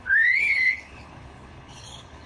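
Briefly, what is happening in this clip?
Wild birds calling.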